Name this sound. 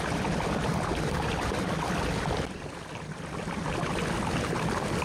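stream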